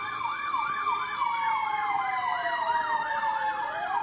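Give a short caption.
Several fire truck sirens sounding together.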